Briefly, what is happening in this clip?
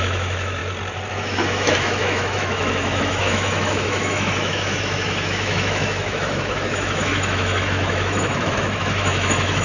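Diesel farm tractor engine running as the tractor drives up and passes close, growing louder.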